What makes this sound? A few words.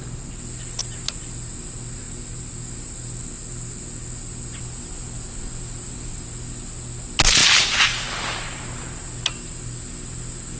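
rifle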